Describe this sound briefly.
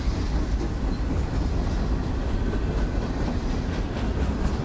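Freight cars of a CSX mixed freight train (covered hoppers, tank cars, boxcars) rolling past close by: a steady, loud steel-wheel rumble on the rails with repeated clicking of wheels over the track.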